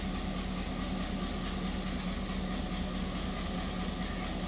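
Pakistan Railways diesel-electric locomotive idling at the platform: a steady low engine hum with a constant drone.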